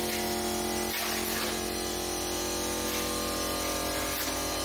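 A small electric motor running with a steady hum, while shovels scrape and scoop wet concrete now and then, a few separate scrapes.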